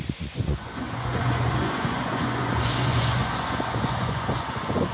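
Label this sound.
train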